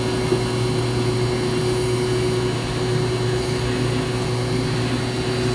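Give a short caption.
Panasonic inverter microwave oven running at full power heating a mug of water.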